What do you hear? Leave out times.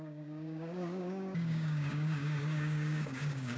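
Hyundai i20 R5 rally car's turbocharged four-cylinder engine revving hard through the gears, the revs rising and falling with each shift.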